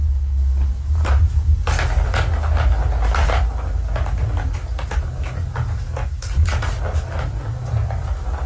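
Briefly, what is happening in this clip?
Kittens batting the ball around a Catit plastic ball-track toy: irregular clicks and rattles as the ball runs and knocks in the track, in clusters with quieter gaps, over a steady low hum.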